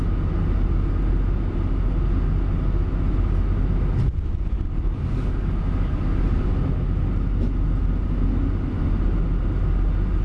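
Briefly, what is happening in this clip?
Motorboat's engine running steadily under load, heard from inside the wheelhouse as a constant low rumble. Several times a wave or spray hits the hull and windows with a brief slap as the boat drives through storm waves.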